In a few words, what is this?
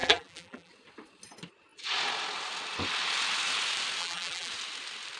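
frying pan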